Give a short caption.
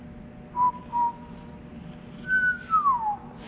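A person whistling a few short sliding notes with pauses between.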